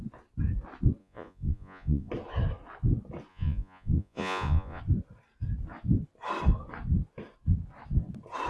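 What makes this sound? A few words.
breathing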